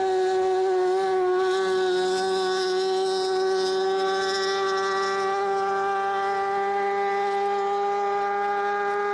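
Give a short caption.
Racing hydroplane engine running at high speed: a loud, steady high-pitched whine with a slight wobble in pitch.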